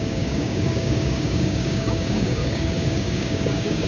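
Steady aircraft running noise on an airport apron: a low, uneven rumble with a constant whine over it.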